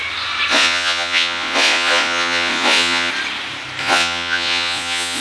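Bolo knife chopping into green coconuts: four sharp strikes roughly a second apart.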